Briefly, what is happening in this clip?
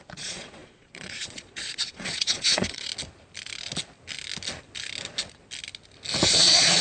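Clockwork spring motor of a wind-up dancing robot toy running: a steady whirring buzz of its gears.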